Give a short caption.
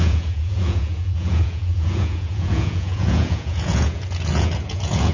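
Monster truck engines running and being revved as the trucks are driven, a steady low engine note throughout.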